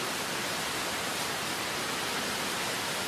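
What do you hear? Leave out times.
Steady, even rushing of a large waterfall, with no breaks or changes.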